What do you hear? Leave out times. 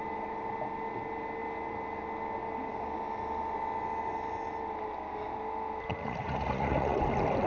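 A steady mechanical hum heard underwater, holding a few fixed tones.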